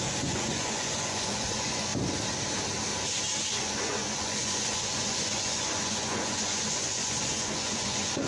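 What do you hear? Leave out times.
Hand-held paint spray gun hissing in spurts, with a few short knocks from handling in between.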